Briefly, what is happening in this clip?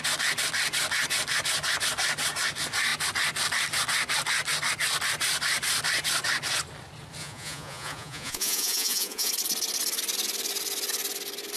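Sandpaper on a hand sanding block rubbed quickly back and forth along the side of a wooden chopping-block round, in fast, even, scratchy strokes.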